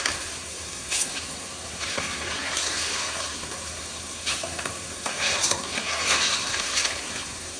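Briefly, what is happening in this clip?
Slotted spoon scraping through oil-fried tube pasta in a nonstick pot, with the toasted pasta clattering into a glass bowl and a light sizzle of hot oil. There are many small clicks and knocks.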